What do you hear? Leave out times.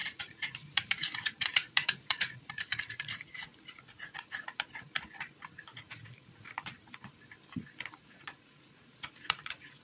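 A metal fork stirring in a bowl, its tines clicking and scraping quickly against the bowl's sides as the bread-dough ingredients are mixed.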